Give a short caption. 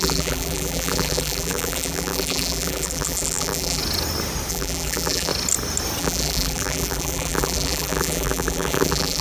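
Calico cat purring faintly and steadily while being stroked, a sign of contentment.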